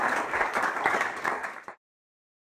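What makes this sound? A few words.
applause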